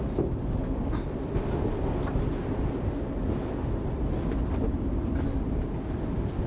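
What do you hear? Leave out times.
Steady low rumble of a tall ship under way at sea, with a faint steady hum under it and a few light knocks.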